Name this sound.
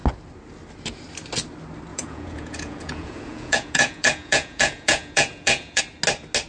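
hammering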